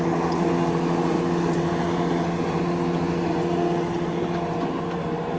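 Motorboat engine running at a steady pitch while towing a wakeboarder, over a hiss of water, easing off slightly about four seconds in.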